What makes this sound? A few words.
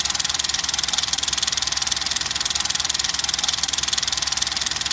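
machine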